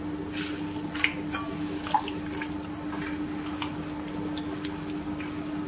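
Water dripping from gelatin sheets squeezed by hand, then a silicone spatula stirring a hot, runny custard in a saucepan with soft scrapes and faint light clicks. A steady hum runs underneath.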